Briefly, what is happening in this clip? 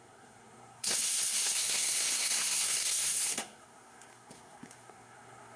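Electric arc welding.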